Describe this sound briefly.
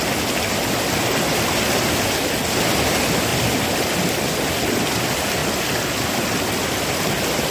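Shallow rocky stream running over stones, a steady rush of water.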